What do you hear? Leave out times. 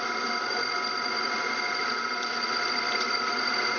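Metal lathe running with the tool cutting a flat on a sand-cast metal wheel blank: a steady whine of several high tones over the hiss of the cut.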